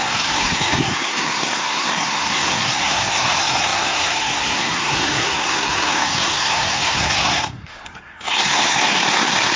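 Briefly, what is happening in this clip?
Makita DJR187 18V brushless cordless reciprocating saw cutting through a log, the blade sawing steadily in the wood.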